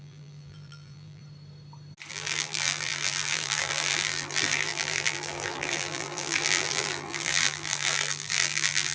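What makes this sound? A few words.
aluminium foil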